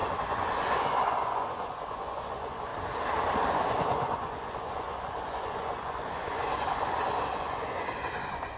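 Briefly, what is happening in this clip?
An Indian Railways express passing close by at speed.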